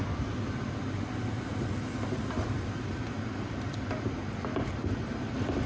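Wooden spoon stirring a thick soup in a metal pot, with a few sharp knocks of the spoon against the pot over a steady low hum.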